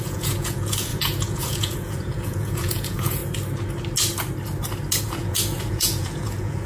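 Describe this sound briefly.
Close-up chewing and biting of crispy fried shrimp with the shells left on, with many irregular sharp crunches and wet mouth clicks over a steady low hum.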